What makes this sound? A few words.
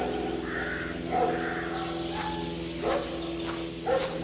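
whimpering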